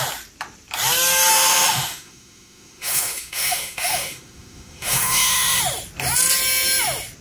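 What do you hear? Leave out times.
Small hobby robot arm's electric joint motors whining in about a dozen short bursts as the arm moves and closes its gripper on a cube. Each burst rises in pitch as a joint starts and falls as it stops, with brief pauses between moves.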